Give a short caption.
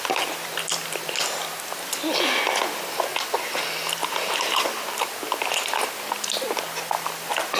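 Close-up eating sounds: chewing with irregular small clicks and scrapes of a metal fork picking food out of a plastic container.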